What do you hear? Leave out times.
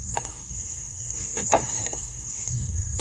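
Steady, high-pitched drone of insects in a forest, with scattered small clicks and knocks.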